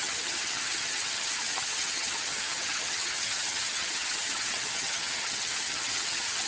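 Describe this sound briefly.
Steady rushing of running water from a forest stream, even and unbroken throughout.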